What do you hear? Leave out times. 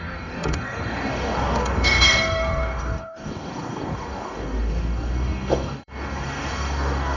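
Street ambience of road traffic, a steady low rumble with a few sharp clicks.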